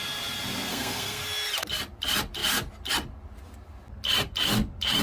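A cordless drill-driver whirs steadily for about two seconds, driving a screw into a wooden panel, and stops abruptly. Then come two runs of short rasping strokes on wood, about three a second.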